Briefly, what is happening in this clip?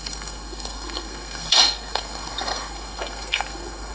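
Soft chewing of a mouthful of cream-filled pancake cake.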